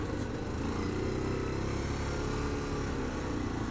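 Yamaha Grizzly 700 SE quad's single-cylinder four-stroke engine running steadily under way, its pitch wavering slightly.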